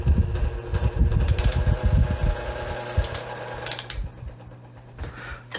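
Early-1960s Hoover table fan running through a capacitor decade box, its motor humming steadily under a low, uneven rumble. The rumble drops away about four seconds in, and a click comes near the end.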